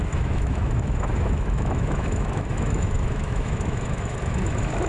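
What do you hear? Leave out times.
Typhoon wind buffeting the microphone.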